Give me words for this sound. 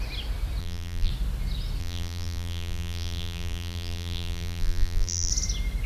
Soundscapes > Urban
20250609-09h42 Albi Cimetière de la Madeleine OKM1
Subject : A binaural recording of Madeleine's cemetery. Facing east (not even perpendicular to the path, just est) Date YMD : 2025 06 09 (Monday) 09h42 Location : Pratgraussal Albi 81000 Tarn Occitanie France. Outdoors Hardware : Tascam FR-AV2, Soundman OKM1 Binaural in ear microphones. Weather : Clear sky 24°c ish, little to no wind. Processing : Trimmed in Audacity. Probably a 40hz 12db per octave HPF applied. (Check metadata) Notes : That day, there was a triathlon going on.
Tarn, OKM-1, Occitanie, monday, In-ear-microphones, City